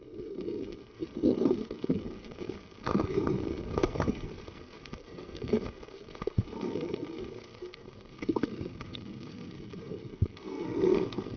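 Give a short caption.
Muffled underwater sound picked up through a camera's waterproof housing: a low rumble of water movement with irregular knocks and clicks from the diver and the speargun.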